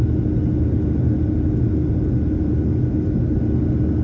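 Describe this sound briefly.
Jet airliner's turbofan engines heard inside the passenger cabin in flight: a loud, steady drone with a constant hum running through it.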